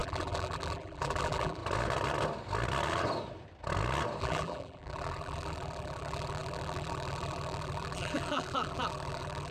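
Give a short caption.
Nissan Patrol ute's TD42 six-cylinder diesel, just cold-started on a freezing morning, running rough and revved several times.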